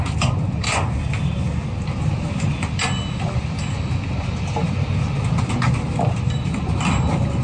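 Scattered clicks and light rattles from a wire-mesh pigeon loft door and its latch being opened and handled, over a steady low rumble.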